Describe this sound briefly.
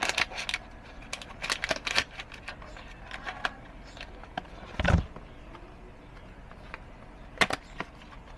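Cardboard boxes of disposable vapes knocked and set down on a table, with thin plastic wrap crinkling as it is torn and peeled off the devices.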